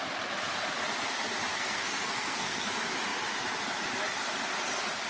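Waterfall rushing steadily, a constant spread of water noise. A short click sounds just before the end.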